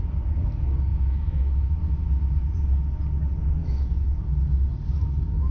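Steady low rumble inside a passenger coach of a locomotive-hauled train pulling away from a station, with a faint steady high tone above it.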